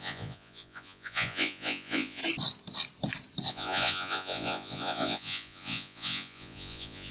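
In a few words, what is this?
scrub brush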